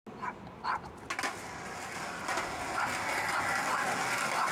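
Skateboard wheels rolling on concrete, a steady rolling noise that grows louder, with a few sharp clicks along the way.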